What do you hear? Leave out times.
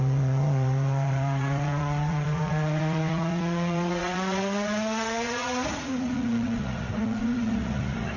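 Mitsubishi Lancer Evolution X's turbocharged four-cylinder engine at full throttle.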